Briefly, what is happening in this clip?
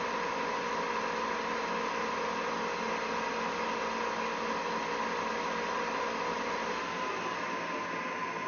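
Metal lathe running at speed with a steady whine, spinning an annealed copper tube against a former to flare it into a horn bell.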